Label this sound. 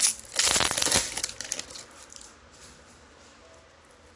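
card wrapper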